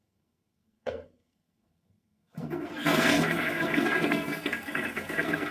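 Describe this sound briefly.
Older American Standard Cadet 3.5-gallon-per-flush toilet flushing.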